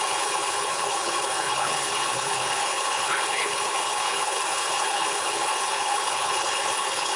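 Steady hissing rush of compressed shop air forced into a Ford 6.0L Powerstroke's high-pressure oil system and leaking out near the injectors, blowing oil vapor. It is the sign of a high-pressure oil leak, which the mechanic expects to be failed injector O-rings.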